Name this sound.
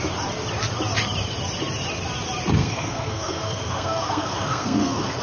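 ambience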